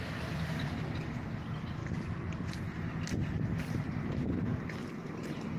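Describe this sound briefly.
1986 Ford Thunderbird's catless, straight-piped dual exhaust with side-exit turndowns, the engine running at low speed as the car moves, its level rising and falling.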